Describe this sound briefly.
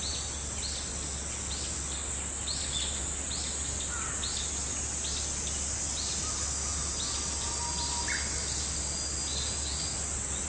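Nature ambience of insects droning steadily at a high pitch, with many short bird chirps scattered throughout and a faint low hum underneath.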